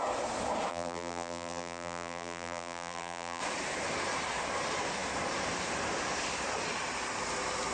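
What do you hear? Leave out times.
Great Western Railway Intercity Express Train passing close by at speed: a loud, steady rush of wheels on rail and displaced air.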